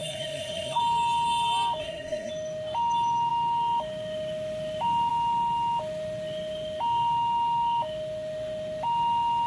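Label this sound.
crossing alarm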